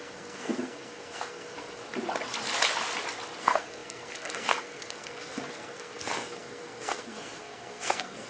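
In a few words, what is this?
dog swimming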